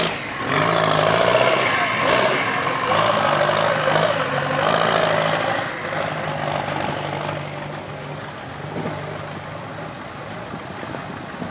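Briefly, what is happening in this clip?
Several old tractor engines idling together, some revving up and down.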